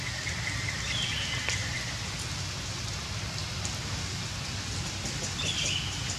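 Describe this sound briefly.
Steady outdoor background noise, a low rumble under an even hiss.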